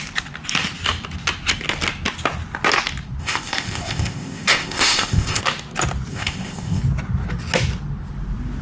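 Small retail package for a motorcycle security seat screw being opened by hand: an irregular run of sharp clicks and crinkles of packaging, with a longer rustle near the end.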